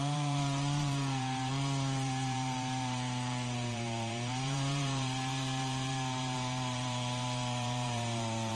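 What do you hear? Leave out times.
Two-stroke chainsaw running at full throttle while cutting through a pine log, its engine note steady under load.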